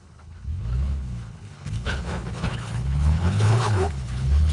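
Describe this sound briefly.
Third-generation Toyota Tacoma's engine working under load as the truck crawls up a rock slab, its pitch rising and falling as the throttle is fed in and eased off.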